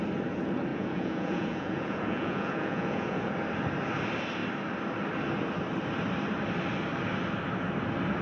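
Boeing 747-400 freighter's four jet engines running at taxi power: a steady, even jet noise with a faint high whine.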